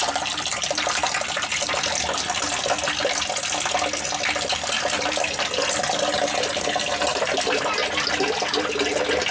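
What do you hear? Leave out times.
Water sloshing and splashing in a steel pot as raw rohu fish pieces are washed by hand, with many small knocks and clinks against the pot.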